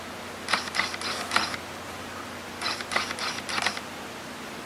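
Fine paintbrush stroking paint onto the molded roof grills of an N scale locomotive shell. Two quick runs of four or five scratchy strokes, about a second in and about three seconds in.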